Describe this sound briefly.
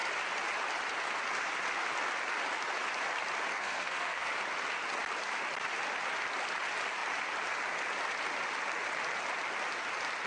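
Audience applauding steadily.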